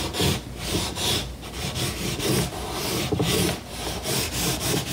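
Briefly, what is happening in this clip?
A drawing stick scratching and rubbing across a sheet of paper pinned to a corkboard, in quick irregular sketching strokes with short pauses between them.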